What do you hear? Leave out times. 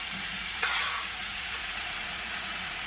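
Chopped vegetables and squid sizzling in a white frying pan, with a steady hiss and scattered knocks and scrapes of a spatula stirring against the pan.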